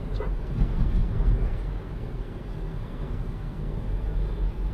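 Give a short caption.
Steady low rumble of road and engine noise from inside a moving car.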